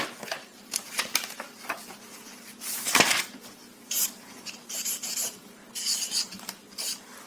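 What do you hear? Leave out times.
Pen scratching and paper rustling as someone writes on paper, in scattered short swishes and small clicks.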